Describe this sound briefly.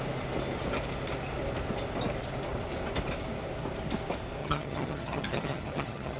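ALCO RS-1 diesel locomotive and freight cars running.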